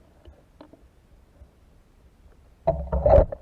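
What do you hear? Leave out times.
Muffled knocks, bumps and low rumbling from an underwater action camera on an ice-fishing line as it moves down the hole through the ice.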